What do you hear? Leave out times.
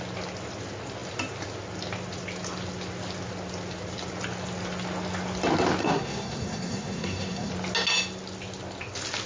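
Potato-stuffed poha kachoris deep-frying in hot oil in an aluminium kadhai: a steady sizzle with small crackles.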